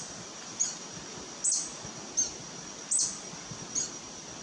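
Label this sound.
hummingbird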